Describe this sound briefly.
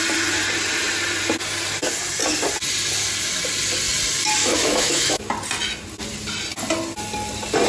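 Food sizzling as it fries in an aluminium pot on a gas stove, with a steel ladle stirring and scraping against the pot.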